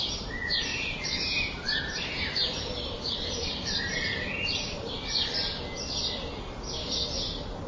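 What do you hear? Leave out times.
Birds chirping.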